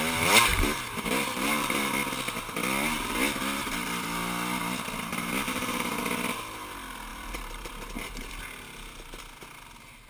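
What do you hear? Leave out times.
KTM dirt bike engine being ridden, its pitch rising and falling again and again with throttle and gear changes.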